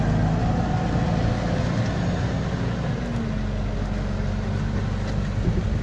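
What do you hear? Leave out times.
Tractor diesel engines pulling loaded forestry trailers through mud, working under load with the engine pitch rising and falling.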